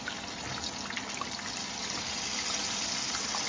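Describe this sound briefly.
Chicken pieces frying in hot oil in a pan.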